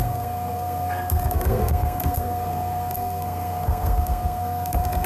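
Computer keyboard being typed: two short runs of key clicks, about a second in and again near the end. A steady electrical hum runs underneath.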